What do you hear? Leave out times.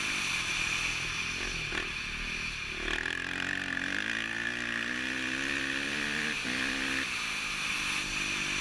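Dirt bike engine heard from on board, revving up in rising sweeps and dropping back again and again as the bike accelerates and shifts, over a steady hiss.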